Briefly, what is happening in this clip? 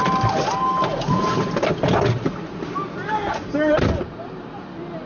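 Police cruiser siren switching between two pitches.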